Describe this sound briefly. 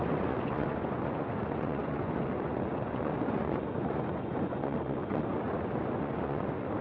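A motorcycle riding at road speed: steady wind rush over the bike-mounted camera's microphone, with the engine running underneath.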